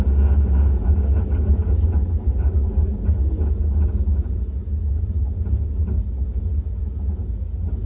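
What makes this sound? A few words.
train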